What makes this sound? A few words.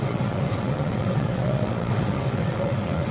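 mechanical noise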